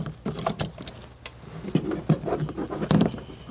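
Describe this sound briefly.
Irregular clicks, taps and light rattles of a pressure-gauge hose and fitting being handled and pushed onto a hose in the engine bay. Under them runs the steady low hum of the VW Jetta TDI diesel engine idling.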